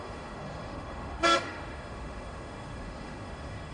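A single short car horn toot about one and a half seconds in, over steady street traffic noise.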